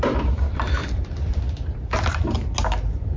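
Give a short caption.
Hands handling stitching thread and the leather welt while tying off the last inseam stitch: faint, scattered rustles and ticks, with a few sharper clicks.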